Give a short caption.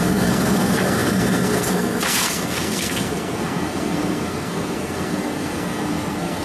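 Steady machine hum of industrial washing machines and tumble dryers running.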